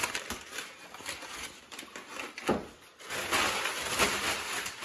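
Brown kraft packing paper being crumpled and rustled by hand, an irregular crackle with one sharper crunch a little past the middle.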